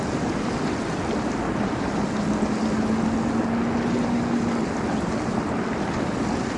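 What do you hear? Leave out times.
Steady outdoor rush of wind and water noise.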